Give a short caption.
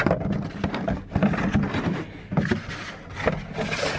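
Plastic gallon water jug being handled and pulled out of a cramped storage space: a dense run of irregular scrapes and knocks as it rubs and bumps against the surrounding gear.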